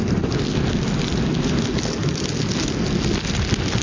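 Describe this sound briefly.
Hurricane wind buffeting the microphone in a loud, steady rumble, with rain driving against the camera.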